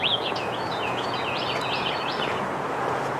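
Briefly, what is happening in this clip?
Outdoor ambience of several birds chirping and singing over a steady background hiss.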